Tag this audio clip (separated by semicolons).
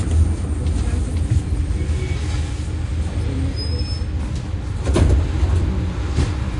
doors-closing; doors-opening; field-recording; passengers; Tram